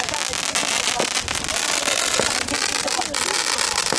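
Fireworks going off: a dense crackling hiss broken by many sharp pops and bangs.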